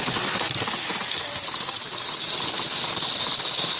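Steady hiss of steam from a miniature-railway steam locomotive, with the rumble and light clicking of freight cars rolling past on the track.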